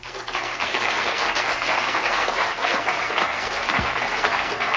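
Studio audience applauding, the clapping swelling up in the first half second and then holding steady.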